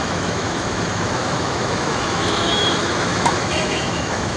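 Steady background noise during a badminton rally, with one light racket tap on the shuttlecock about three and a half seconds in.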